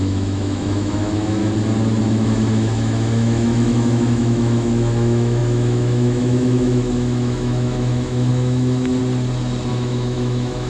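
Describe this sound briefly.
Piper Aerostar 602P twin piston engines and propellers at takeoff power, a steady drone.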